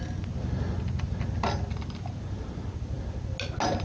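Stainless steel percolator coffee pot being handled, its lid and basket clinking and rattling against the metal. One clink about one and a half seconds in, then several sharper clinks close together near the end.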